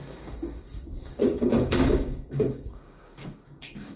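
An apartment door being shut, with a sharp knock about two seconds in and a short click near the end.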